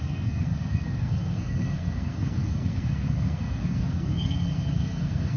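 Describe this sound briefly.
Steady low outdoor rumble with no clear pitch, with a couple of faint short high chirps.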